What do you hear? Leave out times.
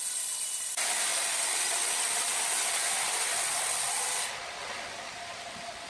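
Horizontal band sawmill cutting lengthwise through a large log: a steady hiss of the band blade in the wood over the running machine.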